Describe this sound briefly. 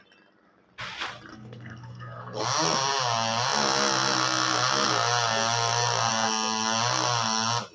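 Top-handle two-stroke chainsaw revving in short bursts.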